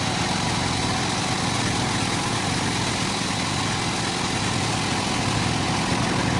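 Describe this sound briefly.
Large vertical band sawmill running steadily, a constant mechanical drone with a faint high whine.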